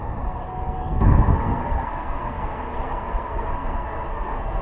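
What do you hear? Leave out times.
Wind rushing over a GoPro Hero 3's microphone, mixed with tyre and road noise from a bicycle riding along a paved road.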